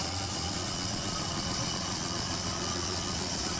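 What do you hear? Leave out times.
Lonking CDM833N wheel loader's diesel engine running and revving up and down as it digs, lifts and drives, with a whine that rises and falls.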